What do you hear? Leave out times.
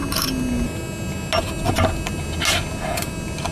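Metal parts of an antique Goodell-Pratt breast drill clicking and knocking as it is reassembled by hand and a small wrench tightens the side handle.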